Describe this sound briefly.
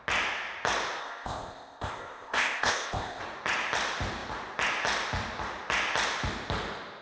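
Tap shoes on a wooden floor beating out cramp rolls, each a quick cluster of four taps (ball, ball, heel, heel), in a steady rhythm that alternates between slow cramp rolls on quarter notes and fast ones on eighth notes.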